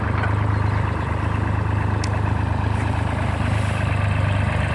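Tractor diesel engine running steadily with an even low hum.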